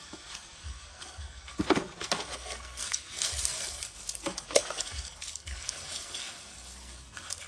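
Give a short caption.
Water scooped from a plastic bucket with a hand dipper and poured over potted plants, splashing onto leaves and soil, with a few sharper splashes and knocks now and then.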